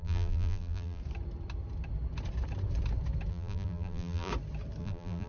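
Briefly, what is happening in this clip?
Car engine and road noise inside the cabin while driving.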